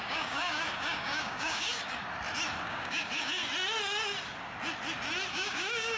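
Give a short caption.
Kyosho MP10 1/8-scale nitro buggy's small engine revving up and down over and over as the buggy is driven, its pitch rising and falling quickly.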